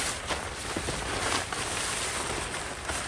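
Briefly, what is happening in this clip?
Tent fabric being handled and shifted during pitching: irregular rustling and shuffling that swells and fades, with a few faint light knocks.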